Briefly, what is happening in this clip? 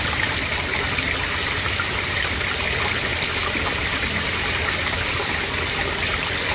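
Steady trickle of running water in a garden pond, picked up by a submerged camera.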